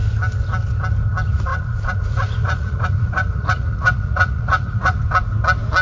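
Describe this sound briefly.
Canada geese honking.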